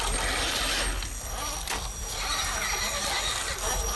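Electric RC scale crawler working its way over logs: a faint high motor whine over a low rumble, with one sharp knock about two seconds in.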